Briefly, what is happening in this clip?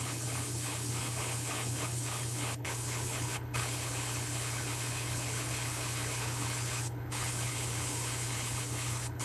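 Gravity-feed paint sprayer spraying orange paint onto a 1:64 diecast van body: a steady hiss of air and paint, pausing briefly a few times, over a steady low hum.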